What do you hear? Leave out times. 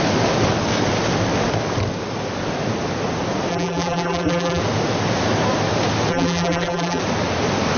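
Ocean surf breaking and washing over rocks along the shore, a loud, steady rush that swells and eases slightly.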